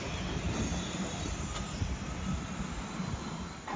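Steam locomotive moving slowly past at close range: steam hisses around its cylinders over the rumble of the wheels. The sound fades out near the end.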